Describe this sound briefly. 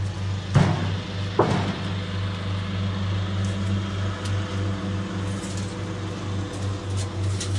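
Wooden boards knocking and scraping as they are handled and shifted.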